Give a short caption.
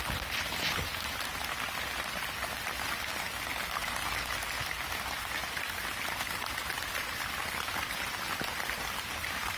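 Steady rain falling on tree leaves, an even hiss dotted with the ticks of single drops.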